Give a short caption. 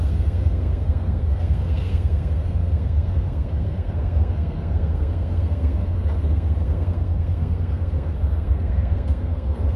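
Freight cars rolling across a steel railroad bridge: a steady low rumble of wheels on the rails, with a few faint sharper clanks.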